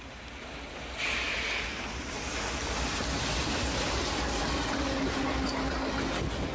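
Diesel locomotive ploughing snow on the rails: a steady rushing of thrown and falling snow over the low rumble of the engine, with scattered clicks from the wheels. It grows louder about a second in.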